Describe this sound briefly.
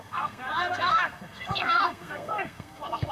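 Soccer players and people on the sideline calling and shouting to one another.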